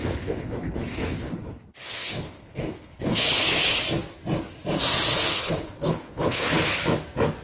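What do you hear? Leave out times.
Ivatt Class 2MT steam tank locomotive working a goods train.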